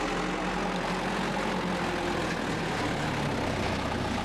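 Diesel engine of a heavily loaded Mitsubishi Canter truck running steadily at low speed as the truck crawls past close by through deep mud.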